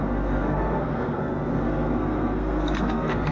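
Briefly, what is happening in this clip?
Bobcat E42 mini excavator's diesel engine running steadily while the arm works.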